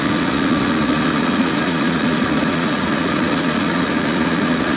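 Komatsu hydraulic excavator's diesel engine running steadily as a continuous low drone while it works a load of sand over a dump truck.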